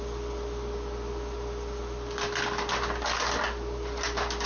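A faint steady hum, then from about halfway through, several short bursts of quick clicky crinkling from a plastic food packet being handled.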